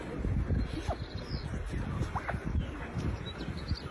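Gusty wind buffeting the microphone in irregular low rumbles, with a few short, thin, high squeaks about a second in and again around two and a half seconds.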